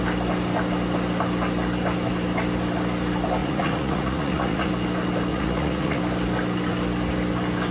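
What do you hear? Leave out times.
Aquarium filtration running: water trickling and bubbling with a steady low hum from the pump.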